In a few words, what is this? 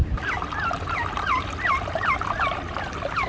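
animal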